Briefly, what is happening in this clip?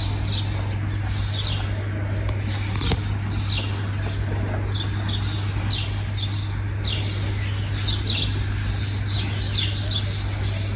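Small birds chirping in quick, short, high calls all through, over a faint steady low hum.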